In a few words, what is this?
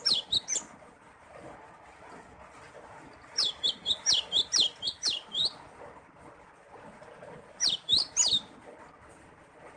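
tit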